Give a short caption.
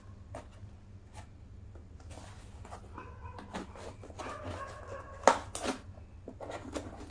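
A sturdy shipping package being opened by hand.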